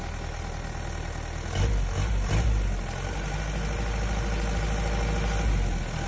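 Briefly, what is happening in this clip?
Kubota DC95 combine harvester's diesel engine running steadily.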